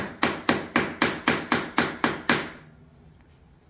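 Someone knocking on a door: about ten quick, even raps at roughly four a second, stopping about two and a half seconds in.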